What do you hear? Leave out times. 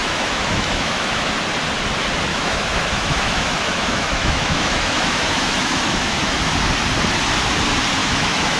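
Waterfall and its fast whitewater rushing loud and steady, heard up close.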